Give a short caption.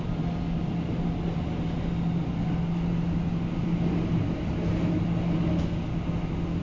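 Steady hum and rumble inside a Tokyo Metro Ginza Line subway car, with one low steady tone under it.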